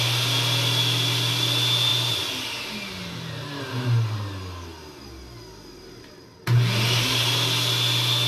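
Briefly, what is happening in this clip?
Countertop blender motor base running without a jar at high, unloaded speed while its push-button speeds are tried out to find the fastest.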